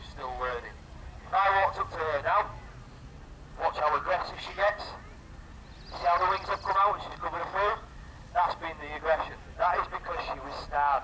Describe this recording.
Apollo the eagle owl ... falconer with radio mic through the PA system ... lavalier mics clipped to baseball cap ... warm sunny morning ...